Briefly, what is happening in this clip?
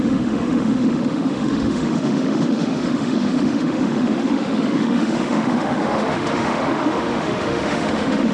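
Miniature railway train running along the track: a steady low rumble with occasional sharp clicks from the wheels and track.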